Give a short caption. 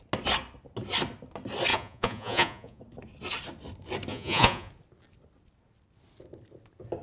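Lie-Nielsen No. 40½ scrub plane.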